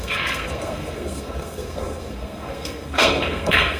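A pool shot: two sharp clacks of phenolic pool balls about three seconds in, half a second apart: the cue striking the cue ball, then the cue ball hitting an object ball. Background talking from a crowded pool hall.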